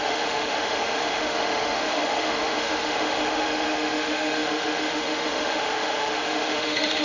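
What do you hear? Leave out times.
A few handling clicks.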